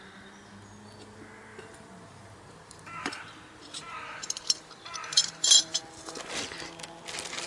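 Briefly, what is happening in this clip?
Metal cook pot being set down and its metal lid taken off.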